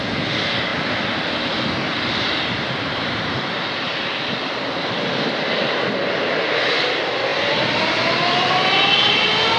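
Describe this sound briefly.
Jet airliner engines spooling up.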